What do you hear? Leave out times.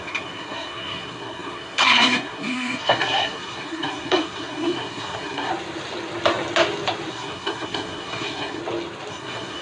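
A spatula stirring and scraping fried rice in a nonstick wok.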